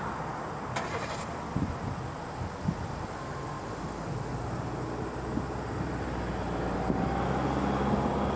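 Outdoor ambience: a steady rushing noise of distant traffic, with a constant high-pitched insect drone over it.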